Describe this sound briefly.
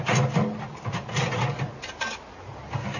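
Portable sheet-metal tent wood stove being put together by hand: irregular metal clanks, knocks and scrapes as its legs and chimney pipe are fitted, with a couple of sharp knocks standing out.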